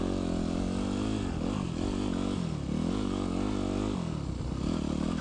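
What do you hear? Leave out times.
Yamaha YZ250F's 250 cc four-stroke single-cylinder engine running on a trail ride, its revs rising and falling over and over.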